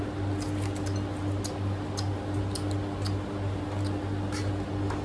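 Electric fan running with a steady low hum, under scattered faint clicks of someone chewing.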